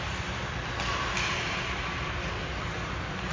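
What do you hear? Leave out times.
Ice hockey play: skate blades scraping the ice and sticks and puck knocking a few times, over a steady low rumble in the rink.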